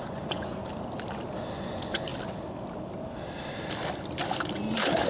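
Labrador wading in shallow, icy pond water, sloshing and splashing, with scattered sharp clicks. A loud splash about five seconds in as the dog lunges out of the water onto the bank.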